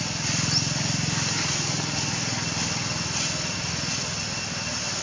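A motor engine running steadily, a low pulsing rumble that eases off slightly about two seconds in.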